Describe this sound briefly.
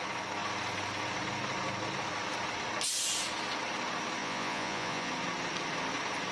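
Ready-mix concrete truck's diesel engine running steadily while it discharges concrete down its chute.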